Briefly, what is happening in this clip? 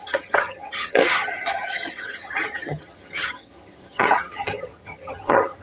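Silicone spatula folding thick cake batter in a plastic mixing bowl: quiet, irregular scrapes and soft squelches of the blade against the bowl.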